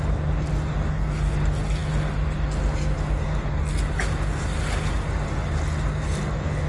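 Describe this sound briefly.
Engines of the Blue Star Myconos car ferry running with a steady low drone as the ship manoeuvres in harbour.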